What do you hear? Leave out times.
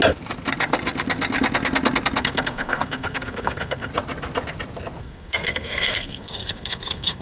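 Small metal parts of a lever guillotine cutter being screwed and fitted together by hand with a screwdriver.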